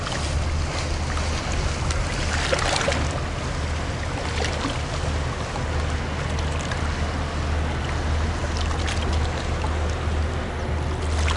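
Low steady drone of a passing river cruise ship under the wash of river water, with small waves lapping and splashing against a rocky bank, loudest about two and a half seconds in and again near the end.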